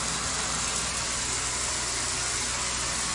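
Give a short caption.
Shower running: water spraying from the shower head onto the bathtub floor and running into the freshly unclogged drain, which takes it freely. A steady hiss.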